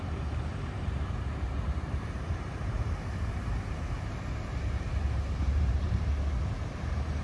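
Steady low rumble and hiss of outdoor city background noise, with no distinct events.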